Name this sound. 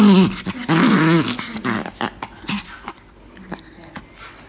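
dog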